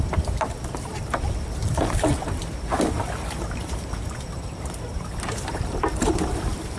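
Bamboo-framed anco shrimp lift net being lowered into a river: scattered knocks and splashes as the bamboo frame and net meet the water, with a low wind rumble on the microphone.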